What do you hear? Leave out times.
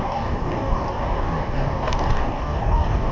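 Steady wind and road noise from riding a bicycle.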